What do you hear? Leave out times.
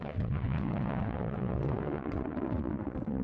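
A close thunderclap.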